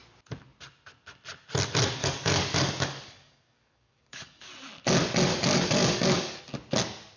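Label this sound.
cordless drill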